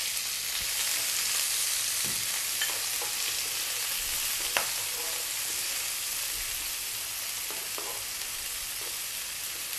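Chopped red onion sizzling in hot mustard oil with fennel and black mustard seeds, stirred with a wooden spoon: a steady high hiss with a few light clicks.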